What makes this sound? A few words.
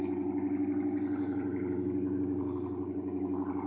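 car engine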